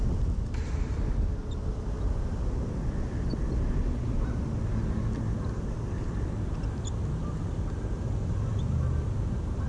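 Wind buffeting an action-camera microphone in a strong headwind: a steady, uneven low rumble.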